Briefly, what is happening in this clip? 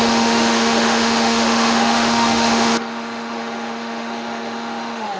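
Electric mixer-grinder blending plum pulp, milk and ice cubes.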